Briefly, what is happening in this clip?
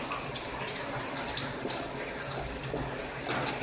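Water running steadily from a tap, with several sharp knocks.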